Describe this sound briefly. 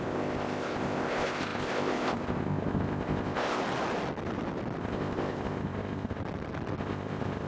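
Wind rushing over the microphone of a skydiver's camera in flight, a loud roar that swells and eases several times.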